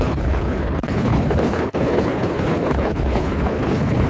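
Aerial fireworks display: a loud, unbroken run of shell bursts, bangs and crackling, packed closely together with no pause.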